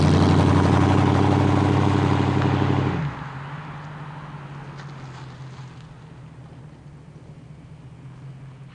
1967 Ford Mustang, Turning Corner, Medium Speed (Neumann 190i, Sound Devices 722)
AR, USA